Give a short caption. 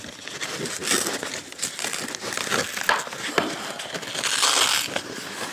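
Brown paper shipping envelope being crinkled and pulled open by hand, the paper rustling and tearing in loud, irregular bursts.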